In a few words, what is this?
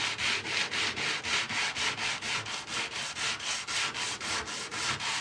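sanding sponge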